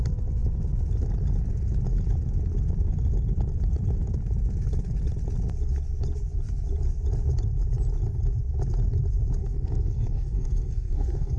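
Steady low rumble of wind on the microphone and a pram rolling at running pace over an asphalt path, with scattered light clicks and rattles.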